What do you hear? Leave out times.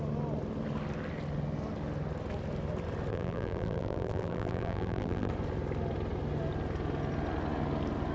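Outboard motors of small boats running steadily, a continuous engine hum with wind and water noise underneath.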